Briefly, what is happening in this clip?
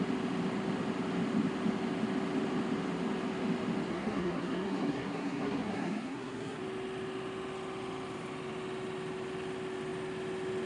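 Cab interior of a Fendt Rogator 932 self-propelled sprayer driving through a cornfield: a steady machine drone with a constant hum.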